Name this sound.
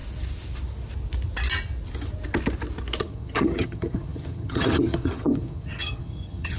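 clicks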